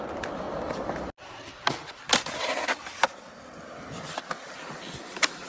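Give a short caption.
Skateboard wheels rolling over rough pavement, broken by many sharp clacks as the tail pops and the board lands.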